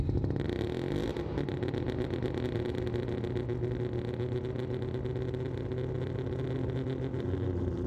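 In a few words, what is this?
car engine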